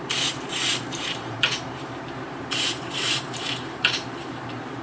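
A run of short, scratchy rubbing and rustling noises, about eight of them at irregular intervals.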